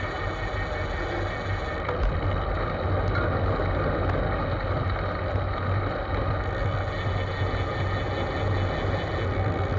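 Wind rushing and buffeting over the microphone of a camera mounted on a moving road bicycle, with road rumble underneath. A couple of sharp clicks stand out, one about one and a half seconds in and another about three and a half seconds in.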